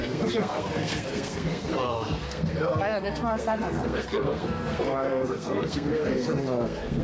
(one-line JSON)
{"title": "[IIIV+tdr] - Jazz klub Riff, Čubura", "date": "2011-11-06 21:16:00", "latitude": "44.80", "longitude": "20.47", "altitude": "144", "timezone": "Europe/Belgrade"}